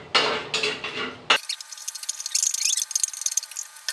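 Fried rice stir-frying in an oiled skillet on a gas burner: a spoon scrapes and stirs through the rice for about a second and a half, then it changes suddenly to a steady fine crackling sizzle.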